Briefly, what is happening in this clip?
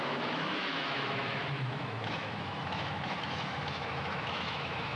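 Lifted pickup truck's engine running hard at high revs as it pulls a weight sled: a loud, steady drone whose pitch wavers slightly.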